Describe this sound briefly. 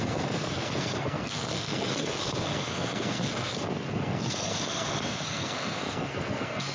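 An electric power tool working wood.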